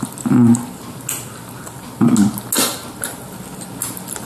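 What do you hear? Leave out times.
Fork clicking and scraping on a plate as pieces of pork roast are picked apart to pull the meat off the fat, with several sharp clicks.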